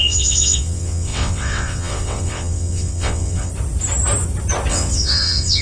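Common marmosets calling in high, thin chirps: a falling whistle and a quick run of about six short notes at the start, then another group of whistled chirps about four and a half seconds in, with faint ticks in between.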